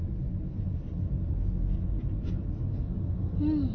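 Steady low rumble of a car driving, heard from inside the cabin. Near the end there is a brief tone that falls in pitch.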